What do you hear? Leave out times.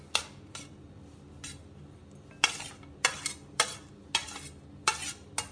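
A steel plate knocking and scraping against the rim of a stainless-steel mixer-grinder jar as crushed shallots, garlic, ginger and green chillies are tipped in: an irregular run of sharp metal clinks.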